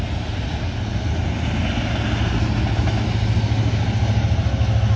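Rear distributed-power locomotive, an EMD SD70AH diesel, approaching at the end of a freight train: a low, steady engine drone that grows louder, over the rumble of autorack cars rolling past.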